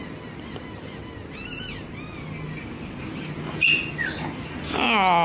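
A rubber squeaky dog toy squeezed, giving a short high squeak and then a second brief squeak that falls in pitch, about two-thirds of the way in.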